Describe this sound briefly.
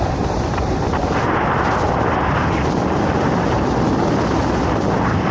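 Wind buffeting the microphone on the open deck of a moving boat, a loud steady rumble, with the boat's engine and wake running underneath.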